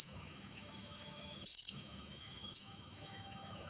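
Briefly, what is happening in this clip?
Blue-crowned hanging parrot (serindit) lure call.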